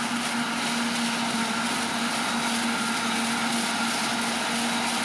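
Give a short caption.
Claas Jaguar 970 self-propelled forage harvester chopping standing maize: a steady, heavy machine drone with a held whine and the crunching of stalks going through the chopper, with the tractor pulling the trailer alongside.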